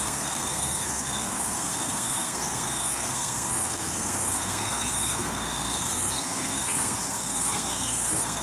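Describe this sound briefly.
Insects chirping steadily in the background: a regular high-pitched pulsing chirp.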